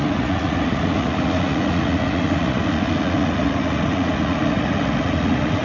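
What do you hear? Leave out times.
Yanmar YH850 rice combine harvester running steadily under load as it cuts and threshes rice, its diesel engine and threshing machinery making a loud continuous drone.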